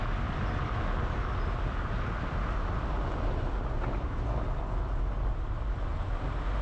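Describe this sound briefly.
A car driving: steady engine and road-tyre noise, a constant low rumble with hiss, with no change in pace.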